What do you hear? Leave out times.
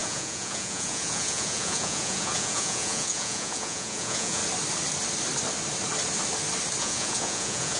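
Printing presses running: the steady, fast mechanical clatter of a Waite & Saville steel-engraving (die-stamping) press and the neighbouring presses in the shop.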